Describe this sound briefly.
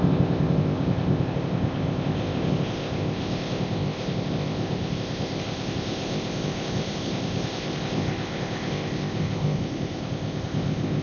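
Automatic car wash heard from inside the car's cabin: water spray pouring steadily over the windshield, roof and windows as a continuous rushing noise, with a low steady hum underneath.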